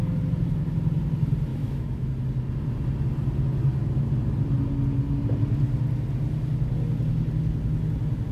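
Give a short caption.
Car engine and road noise heard from inside the cabin while driving on a race track, the engine held at fairly steady revs with small rises and falls.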